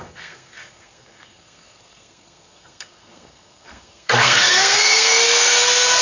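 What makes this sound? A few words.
jigsaw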